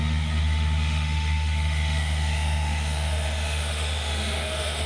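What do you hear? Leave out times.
Radio-controlled scale model UH-1B Huey helicopter in flight: a steady low rotor drone under a high engine whine.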